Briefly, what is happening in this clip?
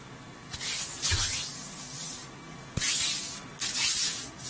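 Hands rubbing close to the microphones. First, faint finger rubs and small clicks.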